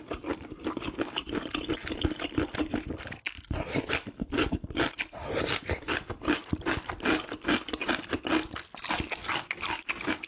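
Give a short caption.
Close-miked eating sounds: wet slurping of spicy ramyeon noodles and broth.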